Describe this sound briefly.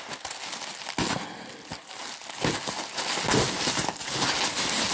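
Plastic bubble wrap crinkling and rustling as hands turn it over and a knife slits it open.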